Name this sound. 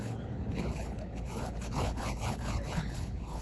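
frost scraping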